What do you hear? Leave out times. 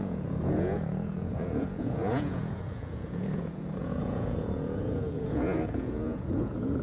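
Several off-road dirt bike engines revving up and down unevenly over one another, with some clatter. The sound cuts in abruptly after a moment of silence.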